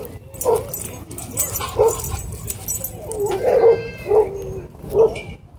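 Large dogs barking during rough play, a short bark every half second to a second, with one longer, higher whining cry about three and a half seconds in.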